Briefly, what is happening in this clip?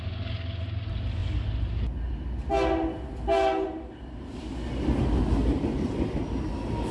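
Freight train approaching with a steady diesel locomotive drone.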